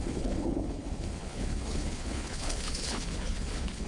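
Thunder rumbling, a loud steady low rumble, with rain falling.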